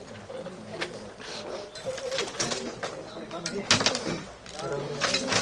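A bird cooing, with low voices murmuring and a few sharp clicks, the loudest about three and a half and five seconds in.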